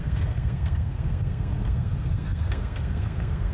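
Steady low rumble of cabin noise inside an Airbus A380 on approach to landing, with a few faint ticks.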